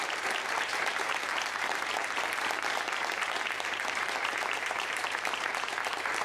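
Theatre audience applauding at the close of a performance: many hands clapping, dense and steady throughout.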